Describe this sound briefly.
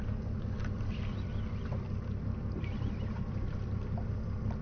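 Steady low hum of a boat's Yamaha 300 outboard engine idling, with light water noise and faint ticks over it.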